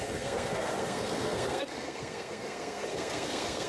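Sea surf washing foamy water up a sandy beach, with wind noise on the microphone. The level drops abruptly a little under two seconds in, and the surf continues quieter.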